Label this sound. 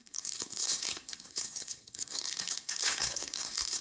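card pack wrapper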